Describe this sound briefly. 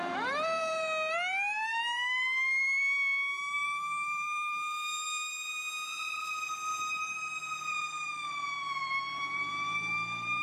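A fire rescue engine running and revving as it pulls out.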